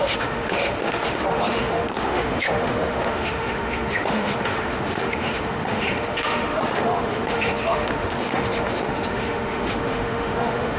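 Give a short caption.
Tennis practice rally.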